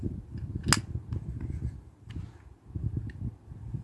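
Small plastic clicks and taps as the hinged lid of a miniature plastic toy toilet is worked shut by hand, the sharpest click about a second in, over a low rubbing of fingers on the toy.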